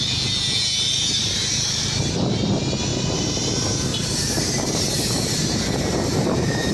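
A vehicle's engine running steadily, heard from on board while moving, with wind rushing over the microphone.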